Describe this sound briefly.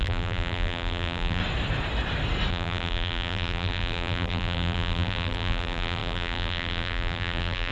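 Victorian Railways K-class steam locomotive working hard, hauling a passenger train up a steep 1-in-50 grade: loud, steady exhaust and running noise, heavy in the low end.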